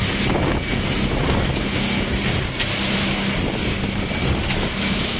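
Outboard motor running at speed on a small fishing boat, a steady hum under heavy wind buffeting the microphone and the rush of the wake and spray.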